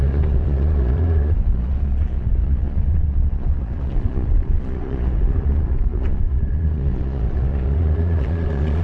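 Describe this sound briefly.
Racing jet skis running flat out, a steady engine whine over a low rumble and water spray, with wind buffeting the microphone.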